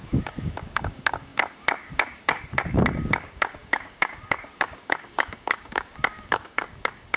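A few people clapping in a steady rhythm, about three claps a second, with a loud voice calling out about three seconds in.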